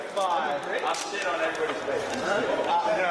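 Background chatter of other people talking in a busy room.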